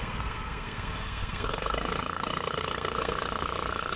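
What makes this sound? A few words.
kart engine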